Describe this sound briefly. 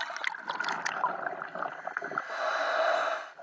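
Scuba diver breathing through a regulator in a full-face mask, heard through the mask's underwater communication microphone.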